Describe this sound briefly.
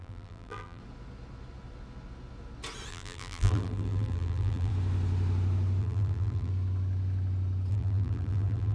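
2017 Dodge Charger R/T's 5.7 Hemi V8 on its stock factory exhaust, cold-started. The starter cranks briefly.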